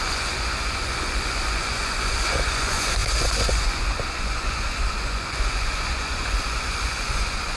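Steady rush of the FlowRider's sheet of pumped water pouring over the ride surface, with a surfboard carving through it; it swells briefly with a splash of spray a little after three seconds.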